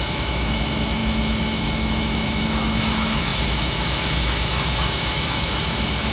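Haas VF2SS vertical machining center's spindle running steadily at about 4,000 RPM without cutting, a steady whine made of several high tones over a low hum. This is a spindle speed test.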